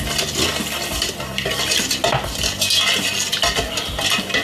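A wooden spoon stirring sugar into hot sorrel drink in a stainless steel bowl, with many small scrapes and clicks against the bowl and one sharper knock about two seconds in.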